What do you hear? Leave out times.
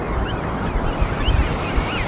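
Outdoor birdsong ambience.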